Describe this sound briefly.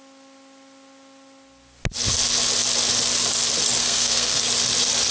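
A faint steady hum.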